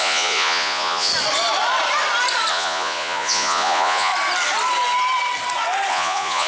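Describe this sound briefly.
Sounds of a basketball game in a gymnasium: a basketball bouncing on the court floor, sneakers squeaking, and indistinct voices of players and spectators.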